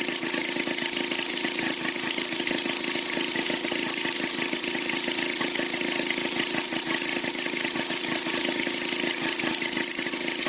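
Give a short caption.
Maytag Model 72 two-cylinder two-stroke engine running steadily with a rapid, even firing beat.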